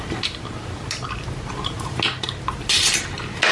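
Close-miked chewing of a soft gummy Swedish Fish candy cane: scattered wet clicks and smacks, the loudest about two and a half seconds in.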